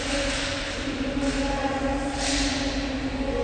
Rue Pouchet, Paris, France - Des messes de semaine
Morning mass at the Catholic Church of Saint-Joseph des Épinettes taking place in the 'Oratorie' at the back of the church. Recorded using the on-board microphones of a Tascam DR40 towards the back of the nave.